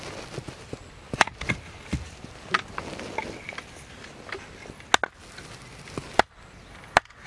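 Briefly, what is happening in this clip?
Hatchet splitting firewood on a wooden chopping block: many sharp knocks at irregular intervals as the blade strikes the log.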